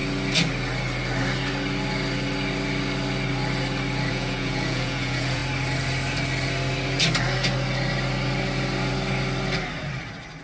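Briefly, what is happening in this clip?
Bobcat skid steer running its hydraulics to work an SG60 stump grinder.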